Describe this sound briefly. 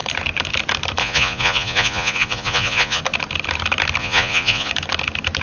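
Typing on a Gray Studio Space65 R1 mechanical keyboard with stock Gateron Silent Ink switches, a carbon fiber plate and GMK keycaps: a steady stream of quiet, muted keystrokes.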